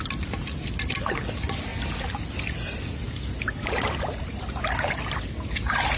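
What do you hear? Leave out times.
Shallow water trickling and splashing around a wet gill net as it is handled.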